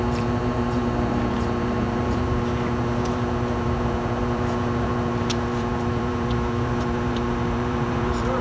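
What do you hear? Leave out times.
Steady electrical hum made of several fixed tones.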